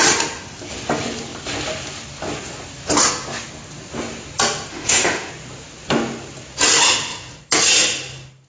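Metal spatula scraping and knocking against an aluminium wok as a dry shredded filling is stir-fried. It makes a run of irregular scrapes and clanks, about ten in all, some with a short metallic ring.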